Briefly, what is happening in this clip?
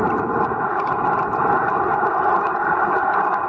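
Steady, muffled underwater noise from a camera in a waterproof housing, with a few held resonant tones and faint scattered crackles.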